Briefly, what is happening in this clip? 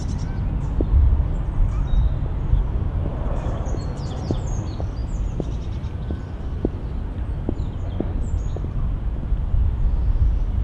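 Outdoor park ambience: birds chirping over a steady low rumble.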